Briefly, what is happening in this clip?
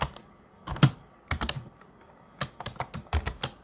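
Computer keyboard typing in several short bursts of rapid key clicks, with pauses between them.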